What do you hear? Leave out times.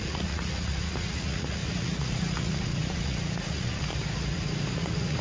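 Rain pattering on leaves.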